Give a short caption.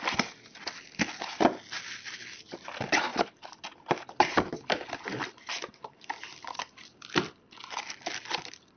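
Clear plastic shrink wrap being torn off a sealed trading-card box and crumpled by hand, an irregular run of crinkles and crackles.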